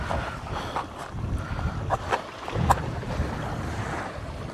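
Wind buffeting the microphone over distant surf, with a few short sharp scrapes of a wooden match being struck on its box, the loudest two a little over halfway through.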